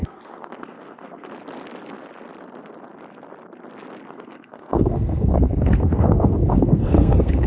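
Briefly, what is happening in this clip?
Wind buffeting the microphone.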